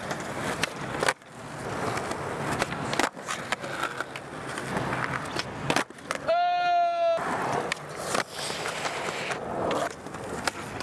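Skateboard wheels rolling on a concrete skatepark surface, with a few sharp clacks as the tail is popped and the board lands on flat ground during flip tricks.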